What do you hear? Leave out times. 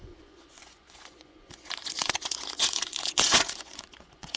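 Foil wrapper of a Topps Chrome trading card pack being torn open and crinkled in the hands.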